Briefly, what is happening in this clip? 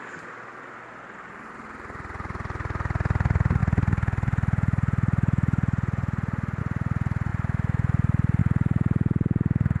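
Ventisol Wind Premium ceiling fan running, a steady airy whoosh.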